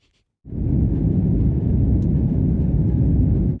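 Loud, steady low rumbling noise with no voice in it, starting suddenly about half a second in and cutting off just before speech resumes.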